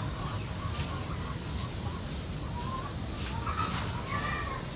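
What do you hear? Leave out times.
Chickens clucking in a few short bouts.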